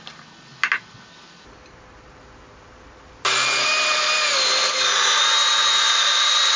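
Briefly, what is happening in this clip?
Electric drill in a drill stand boring into a plywood board.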